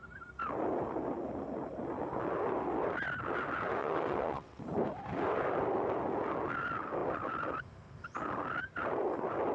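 Wind rushing over the microphone together with a small motorbike's running noise while riding. It dips sharply several times, and a faint wavering higher whine shows through in the dips.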